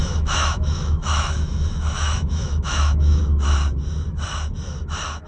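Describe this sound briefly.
A woman panting in distress.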